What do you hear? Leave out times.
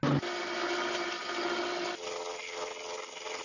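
Machining steel.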